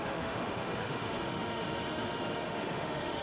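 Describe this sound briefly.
Steady din of a large indoor hall: radio-controlled model trucks running amid the noise of a crowd.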